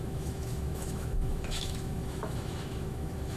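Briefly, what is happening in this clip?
Soft handling sounds of a trading card and a clear plastic sleeve and toploader: a few brief slides and light clicks as the card is slipped into its holder, over a faint steady hum.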